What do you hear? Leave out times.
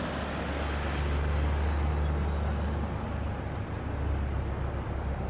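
Airbus A330neo's Rolls-Royce Trent 7000 turbofans on final approach with the landing gear down.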